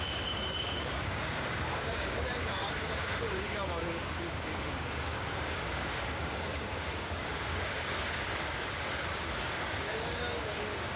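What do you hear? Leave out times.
Heavy rain pouring down steadily onto a flooded street, with cars driving slowly through the standing water.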